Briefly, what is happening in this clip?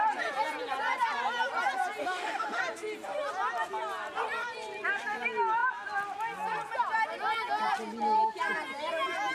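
A group of children and adults chattering, many voices talking at once with no single speaker standing out.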